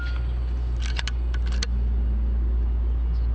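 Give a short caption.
Five sharp air rifle shots.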